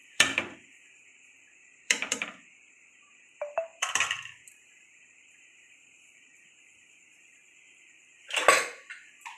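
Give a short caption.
Slotted metal ladle stirring watery chickpea curry in a steel pressure cooker: repeated clinks and scrapes of metal on the pot.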